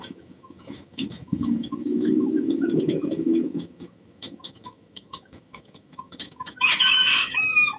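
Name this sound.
rooster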